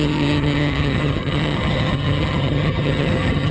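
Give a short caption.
Yamaha YZF-R6's inline-four engine running hard at speed, its revs rising and falling as the bike accelerates and brakes through corners. Heavy wind rush on the microphone runs underneath.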